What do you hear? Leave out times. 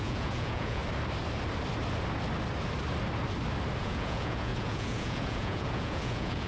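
SMC Barossa 250 quad's 250 cc twin-cylinder engine running steadily at cruising speed, with wind rushing over the microphone.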